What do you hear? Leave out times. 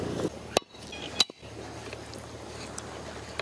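A knife chopping on a wooden cutting board as mutton and vegetables are cut up: a handful of sharp, separate chops at uneven intervals.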